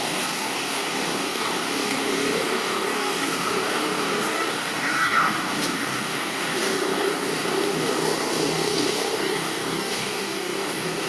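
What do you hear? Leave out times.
Steady outdoor background noise.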